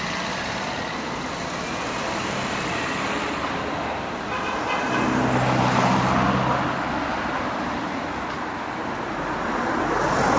Fullmoon Nachtspaziergang Part II
Fullmoon on Istanbul, walking uphill through Fulya.